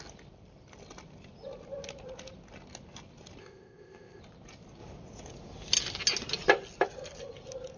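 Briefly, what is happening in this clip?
Irregular clicks, taps and light rattling from a drop cable and hardware being handled on an aluminium ladder.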